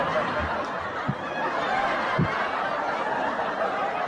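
Canned audience laughter, a laugh track of many people laughing together, greeting the punchline.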